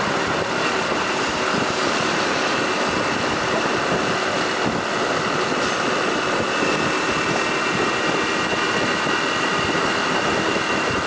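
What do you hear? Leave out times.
Honda Cross Cub 110's air-cooled single-cylinder engine running steadily on the move, with a thin steady whine above the engine noise.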